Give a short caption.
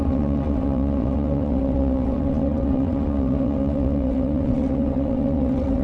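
Volvo B7RLE bus with ZF automatic gearbox heard from inside the cabin while driving: a steady drivetrain whine over the engine and road rumble.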